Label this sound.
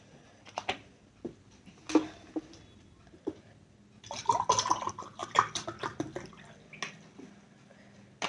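pouring water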